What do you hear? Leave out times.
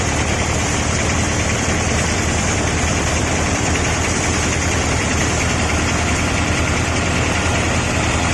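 Tractor-driven grain thresher running steadily: the diesel tractor engine drives the threshing drum and fan while straw is fed through and blown out.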